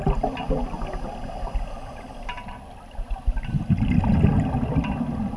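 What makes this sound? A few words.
scuba bubbles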